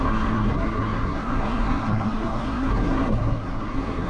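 Steady road and engine noise of a moving car, heard from inside the cabin: a constant hum over tyre rush.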